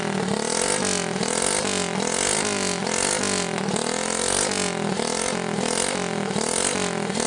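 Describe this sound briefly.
Suzuki Smash's single-cylinder four-stroke engine catching on a kick start and running loud on its stand through a makeshift exhaust, revved up and down repeatedly. It is the rebuilt junk engine's first sound check after its cam chain was tightened, and the engine sounds smooth.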